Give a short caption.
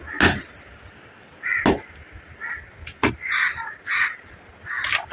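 Cleaver chopping through a fish head on a wooden block: sharp, irregular chops and cracks. Crows cawing repeatedly.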